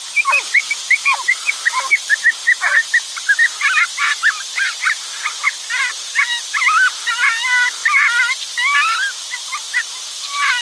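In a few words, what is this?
coyote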